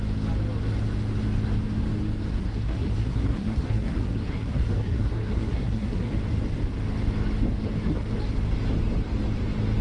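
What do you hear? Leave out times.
Inside an ex-Tokyu 8000 series electric commuter train: a steady low electrical hum over a constant rumble, with no rise or fall in pitch.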